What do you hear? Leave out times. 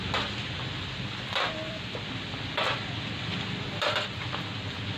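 Pork fat pieces deep-frying in hot oil in a wok, crisping into chicharon, with a steady sizzle.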